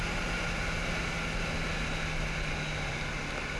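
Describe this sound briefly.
Motorcycle engine running at a steady cruise, with wind rushing over the microphone.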